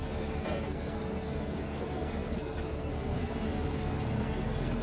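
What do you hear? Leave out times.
Truck-mounted crane's diesel engine running steadily as it hoists a cut section of concrete chimney.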